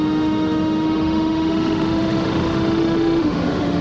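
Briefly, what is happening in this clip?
Sports car engine accelerating.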